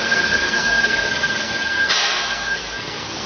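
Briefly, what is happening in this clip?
Steady rumbling street-traffic noise heard from inside an empty apartment.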